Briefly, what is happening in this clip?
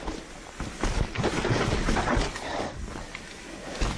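Mountain bike riding down a dirt and root forest trail: tyres rolling and skidding over the ground while the bike rattles and clunks with frequent irregular knocks over a low rumble.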